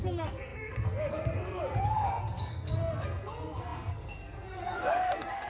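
Basketball being dribbled on a hardwood gym floor with sneakers squeaking on the court, in a large echoing gym.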